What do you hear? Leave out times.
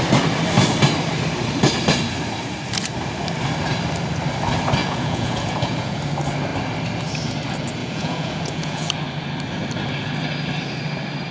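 Diesel passenger train passing close.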